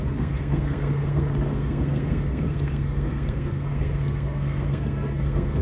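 Steam ploughing engine running in the field: a steady low hum over a rough low rumble.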